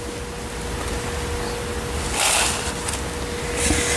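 A round wooden tray is set down onto a turntable: a short scraping rustle about two and a half seconds in, then a small click near the end, over a faint steady hum.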